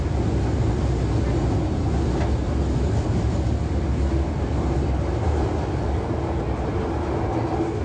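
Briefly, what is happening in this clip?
Toei Asakusa Line 5300-series subway car running, heard from inside the car directly above its VVVF inverter: a steady, loud rumble of wheels and traction motors.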